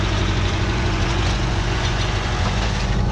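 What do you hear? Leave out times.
Renault 651-2 tractor's diesel engine running steadily as it pulls a working New Holland 68 small square baler through hay, with mechanical clatter from the baler.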